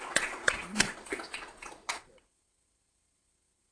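Applause: a spread of hand claps with a few sharp single claps standing out, thinning out and then cutting off abruptly to silence a little over two seconds in.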